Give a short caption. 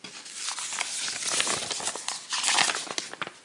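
Paper pattern sheets rustling and crinkling as they are handled and moved.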